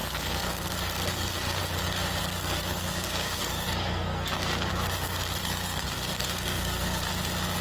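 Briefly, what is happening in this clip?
Self-shielded flux-cored wire arc welding on structural steel: the arc crackles steadily as a 1/16-inch wire at about 25.5 volts lays a weld pass on a column splice. It starts at once, with a steady low engine drone underneath.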